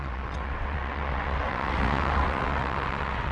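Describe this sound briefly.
Road traffic going by.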